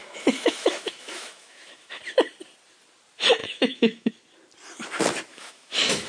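Samoyed puppy making short grunts and breathy huffs in several quick clusters as she bites at the carpet, with a longer breathy puff of air about five and a half seconds in.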